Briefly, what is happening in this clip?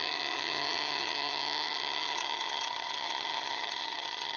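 Model airplane's engine buzzing steadily in flight.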